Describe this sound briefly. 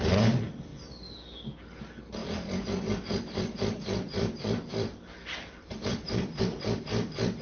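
A man imitating a Cummins diesel truck engine with his mouth. First comes a series of short rasping cranking bursts, two of them ending in a loud pop.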